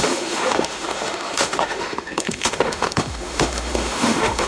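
Corrugated cardboard box being torn open along its perforated tear strip: irregular crackling and ripping with several sharp snaps, the loudest about three seconds in.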